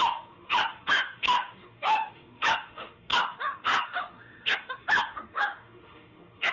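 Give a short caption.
Small dog barking over and over at a push carpet sweeper, quick runs of several barks with short pauses between them.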